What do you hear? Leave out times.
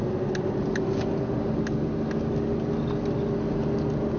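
Off-road 4x4's engine running at a steady, even speed, heard from inside the cab, with scattered light clicks and knocks over it.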